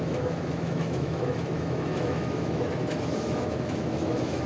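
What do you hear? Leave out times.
Trolleybus running, heard from inside the passenger cabin.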